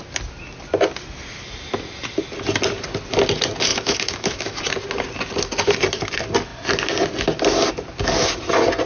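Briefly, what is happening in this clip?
Magazine paper crinkling and rustling as it is folded and creased by hand, with many sharp, irregular crackles.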